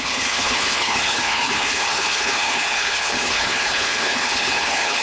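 Makita 18 V cordless chainsaw running steadily: a high electric-motor whine over the hiss of the chain. The whine dips slightly about a second in.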